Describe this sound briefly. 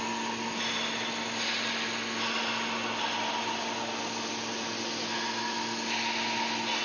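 Hydraulic power unit of a Y81Q-125 scrap metal baler running with a steady hum while the main cylinder retracts and the cover door lifts.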